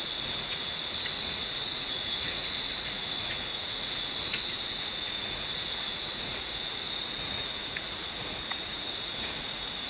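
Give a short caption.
Dense insect chorus: a loud, high, continuous shrilling from many insects in the trees, holding steady without a break.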